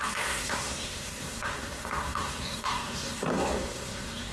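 Chopped onion sizzling as it goes into hot oil in a pan, with a run of sharp taps as a spatula scrapes it out of a glass bowl, and a louder knock about three and a half seconds in.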